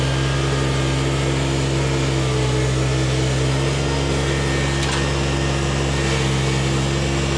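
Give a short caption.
Compact tractor engine running steadily with an even, unchanging pitch.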